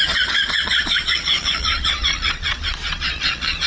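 High-pitched laugh, rapid and pulsing at about seven pulses a second, running on without a break over a low hum.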